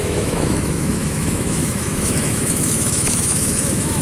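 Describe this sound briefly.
Motorcycle on the move: its engine runs steadily under a constant rush of wind on the microphone.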